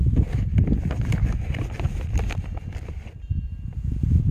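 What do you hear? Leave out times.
Plastic scoop digging into partly frozen compost and lumps of it dropping onto loose soil.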